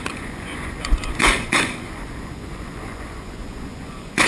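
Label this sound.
pistol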